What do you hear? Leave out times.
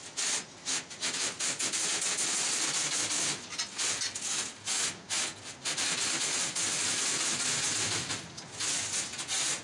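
Steel wire scraping and rubbing against steel mesh as the wires are worked through it by hand: a continuous rough rasping, broken by many short pauses.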